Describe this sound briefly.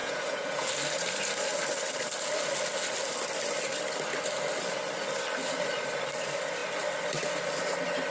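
Aluminium foil crinkling and rustling as a meat roll is wrapped in it by gloved hands.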